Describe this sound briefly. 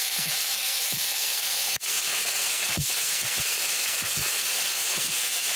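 Cubes of beef leg searing in very hot oil in an iron pan: a steady sizzle with a few scattered spits and pops, the browning that builds roast flavour.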